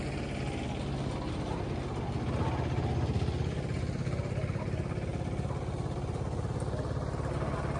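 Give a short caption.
Hand tractor engine running steadily at a constant speed while it tows a loaded trailer.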